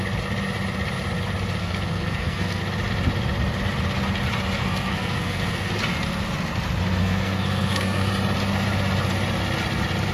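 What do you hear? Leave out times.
John Deere tractor's six-cylinder diesel engine running steadily under load.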